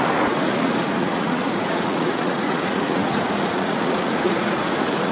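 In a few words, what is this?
traffic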